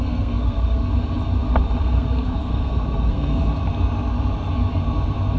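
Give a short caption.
Cabin noise of a turboprop airliner on final approach: a steady low engine and propeller drone.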